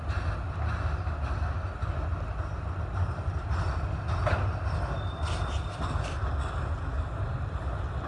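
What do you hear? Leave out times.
Freight train of autorack cars rolling past close by: a steady rumble of steel wheels on rail.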